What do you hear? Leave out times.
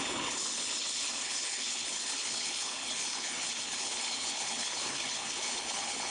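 Table saw running, its blade cutting into a pine block that a cordless drill spins on a jig, rounding it into a 3-inch pulley blank.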